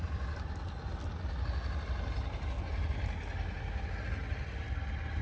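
Traxxas TRX-4 RC crawler's electric motor and gears whining steadily as it drives through shallow creek water, over a steady low rumble.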